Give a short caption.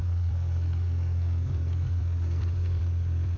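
Vehicle engine running steadily under load while climbing a steep gravel road, a constant low rumble.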